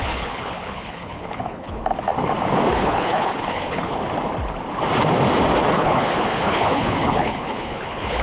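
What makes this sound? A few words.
surf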